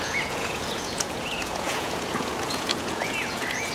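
Birds chirping in short whistled notes, scattered through and coming more often near the end, over a steady background hiss.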